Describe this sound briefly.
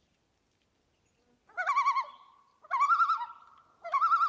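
Common loons calling.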